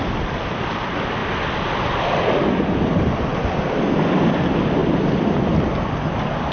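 Sea surf washing over and around shore rocks, surging twice, with wind buffeting the microphone.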